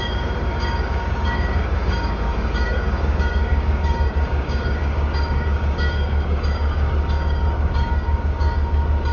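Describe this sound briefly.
ALCO S-6 switcher's six-cylinder turbocharged diesel engine working hard, a deep rapid throb, as it hauls a heavy train up a grade at walking speed.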